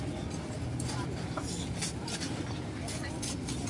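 Busy outdoor night-market ambience: indistinct chatter of many people over a steady low rumble, with a few short clicks and clinks.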